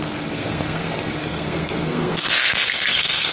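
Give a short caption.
Batter-coated aubergine slices deep-frying in hot oil in a kadai, a steady sizzle.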